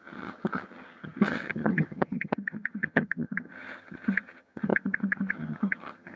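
Key taps on a tablet's on-screen keyboard: two quick runs of clicks, about five a second, as a name is typed. A short, loud rising squeak comes near the end.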